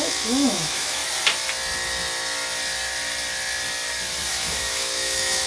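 Electric dog-grooming tool's motor running with a steady buzzing hum, then switched off abruptly at the end.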